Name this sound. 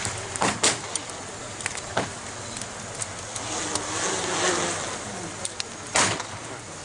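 bonfire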